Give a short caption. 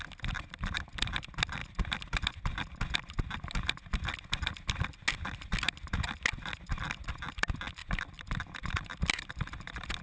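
An American Staffordshire terrier running at a steady gallop with a camera strapped to its back.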